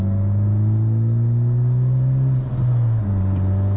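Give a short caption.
Honda Civic Type R's turbocharged four-cylinder heard from inside the cabin, accelerating with the engine note climbing steadily.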